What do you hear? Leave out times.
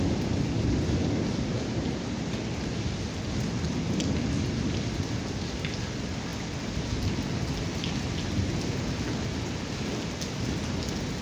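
Heavy rain falling steadily onto wet ground, with scattered sharp drop hits, under low rolling thunder.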